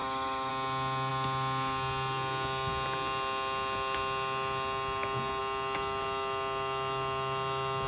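Handheld electric vacuum pump running on the valve of a resealable zip bag, drawing the air out of it. A steady electric hum that holds level throughout.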